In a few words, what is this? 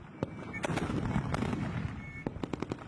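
gunfire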